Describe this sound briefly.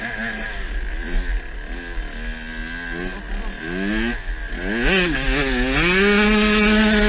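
Kawasaki KX85's single-cylinder two-stroke engine under riding load, revving up and dropping back again and again as it pulls through gears and backs off for corners.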